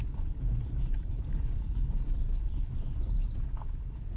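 Vehicle driving slowly on a dirt road, heard from inside the cab: a steady low rumble of engine and tyres with faint small rattles and clicks, and a short high chirp a little past three seconds in.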